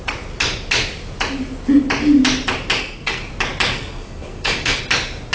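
Chalk tapping and scratching on a chalkboard as equations are written: a quick, irregular run of taps, with a brief low tone about one and a half seconds in.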